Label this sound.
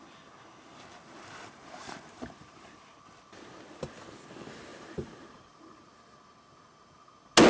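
rifle shot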